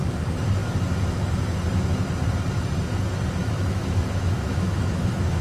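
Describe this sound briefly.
Steady low rumble of an Airbus A320 cockpit in flight on approach: engine and airflow noise as played in a flight simulator, unchanging throughout.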